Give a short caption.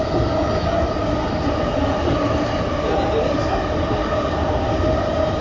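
JR Chuo Line electric commuter train running at a steady speed, heard from inside the cab. An even rumble carries a steady hum that holds one pitch throughout.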